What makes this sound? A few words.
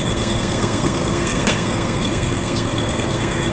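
ambience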